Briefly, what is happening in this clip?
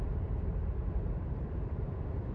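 Inside the cab of a 2011 Toyota FJ Cruiser cruising at about 60 mph: a steady low rumble of road, tyre and engine noise, with the 4.0-litre V6 turning at about 2,000 rpm.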